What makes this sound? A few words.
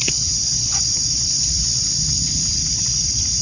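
insects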